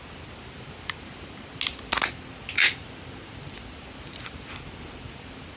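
A few sharp clicks and taps of hard plastic lipstick tubes being handled and uncapped. Two loud clicks come about two and two and a half seconds in, with a few fainter ones around them.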